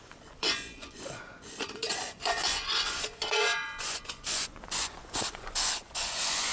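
Metal camp pot and its lid clanking and scraping over the campfire stones as the lid comes off a pot of boiling water, two of the knocks ringing with a metallic tone. A steady hiss of steam and boiling water takes over about five and a half seconds in.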